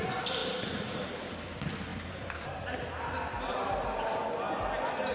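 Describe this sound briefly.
Basketballs bouncing on a gym floor during dribbling drills, a run of irregular thuds, with players' and coaches' voices going on throughout.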